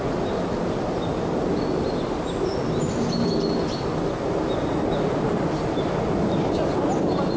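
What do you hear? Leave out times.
Crows cawing.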